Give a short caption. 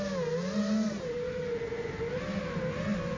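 Brushless motors and propellers of a 5-inch FPV quadcopter (iFlight Nazgul Evoque F5) whining, the pitch wavering up and down with the throttle.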